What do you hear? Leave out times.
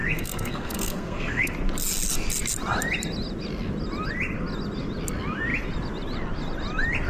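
Fishing reel being cranked in steady turns to wind in a hooked fish.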